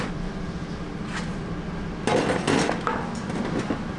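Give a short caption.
Metal cookware clattering and scraping in bursts: a steel wok, a wire fryer basket and a metal spatula knocking together. Underneath runs a steady low hum of kitchen equipment.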